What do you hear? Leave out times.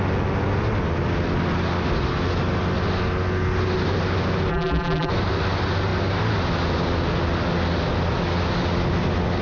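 Motorcycle engine running at steady cruising revs under heavy wind rush.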